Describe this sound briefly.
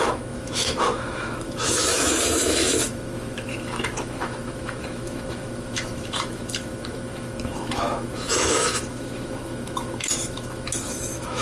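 A person slurping instant ramen noodles and broth: a string of short slurps.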